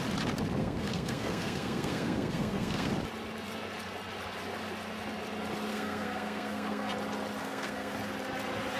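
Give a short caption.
Wind buffeting the microphone and water rushing past the hull of a sailing trimaran.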